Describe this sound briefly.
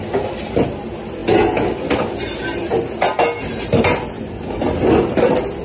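Dish-pit pre-rinse sprayer hissing onto food containers and sheet pans.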